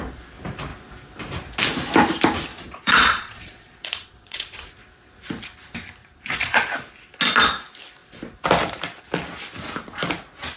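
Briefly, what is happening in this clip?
Kitchen prep: a chef's knife cutting through a block of tofu and knocking on a plastic cutting board, with scattered clinks and knocks as ingredients are handled in a ceramic dish and set on the board.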